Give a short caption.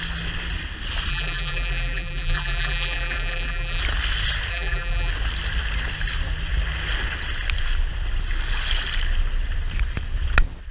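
RIB boat under way at low speed: a steady low rumble of its engine with water rushing along the hull and wind on the microphone.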